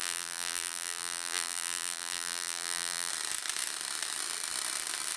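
Small homemade Tesla coil's spark discharge from the tip of its secondary, a steady high crackling hiss.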